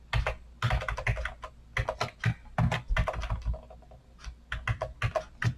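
Computer keyboard typing: quick, irregular runs of key clicks, with a short pause about three and a half seconds in.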